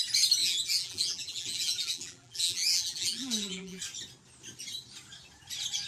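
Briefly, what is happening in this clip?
Puppies play-fighting, with constant high squeaky chirping and scuffling.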